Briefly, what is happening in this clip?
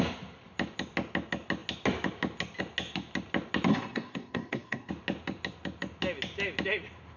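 Axe chopping into a fallen log.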